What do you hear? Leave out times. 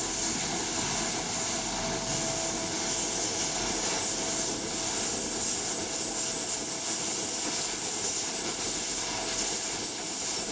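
Steady din of a snow crab processing line: conveyor and drum machinery running with water spraying over the crab.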